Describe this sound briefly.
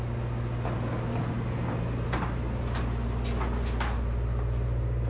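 Steady low machine hum with scattered sharp clicks and rattles over it.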